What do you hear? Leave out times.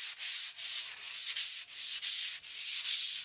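Hand-sanding a large wooden tabletop with a small pad.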